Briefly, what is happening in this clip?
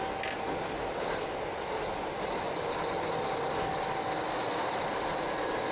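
JR Hokkaido KiHa 40 diesel railcar heard from inside the car while running on the line: a steady rumble of wheels and engine.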